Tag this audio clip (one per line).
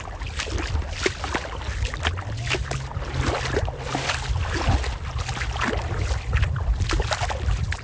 shore
water
footsteps
splash
ocean
beach